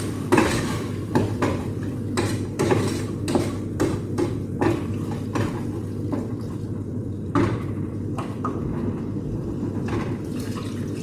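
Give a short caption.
Wooden spoon stirring sauce in a stainless steel pot, knocking against the pot in many irregular taps over a steady low hum.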